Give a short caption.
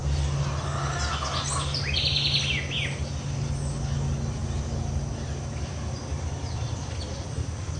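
Outdoor ambience.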